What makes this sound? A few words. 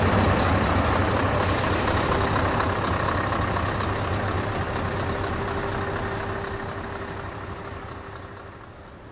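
truck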